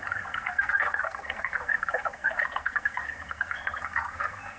not so deep in the pond - you can hear the chimes outside and steps of people on the bridge